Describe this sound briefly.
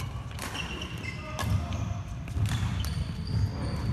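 Badminton rally.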